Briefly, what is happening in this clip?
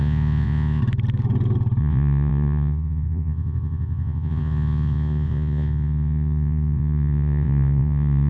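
Vehicle engine running steadily while driving.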